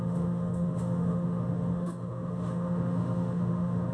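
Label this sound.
air fryer oven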